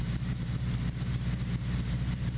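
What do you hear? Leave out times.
Engine and propeller of a light single-engine high-wing airplane droning steadily in cruise, heard from inside the cockpit.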